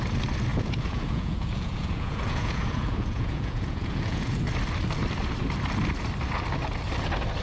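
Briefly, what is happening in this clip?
Steady rush of wind on an action camera's microphone, mixed with a mountain bike's tyres rolling over loose dry dirt and small rocks during a fast downhill run.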